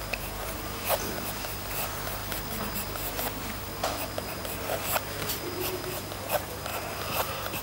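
Coloured pencil shading on sketchbook paper: faint, irregular scratchy strokes.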